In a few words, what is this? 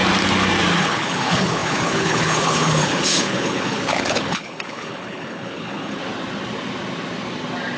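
fire engine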